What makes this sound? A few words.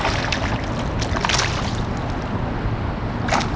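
fish splashing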